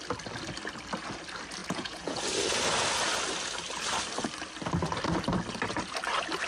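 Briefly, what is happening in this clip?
Water trickling and sloshing, with two longer swells of pouring and scattered knocks and clatter from things being handled.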